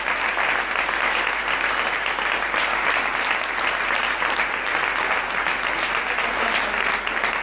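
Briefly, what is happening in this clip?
Theatre audience applauding, a dense, steady clapping that holds at an even level.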